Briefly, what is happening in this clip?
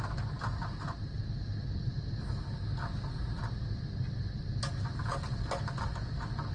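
Battery-powered pop-up cat toy running.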